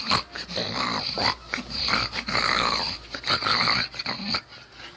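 Young puppy growling in short, irregular bursts while play-biting at a hand.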